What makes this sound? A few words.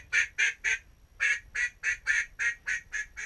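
duck call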